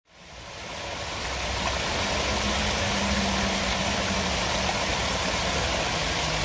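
Fountain jets splashing into a shallow stone basin: a steady rush of falling water that fades in just after the start.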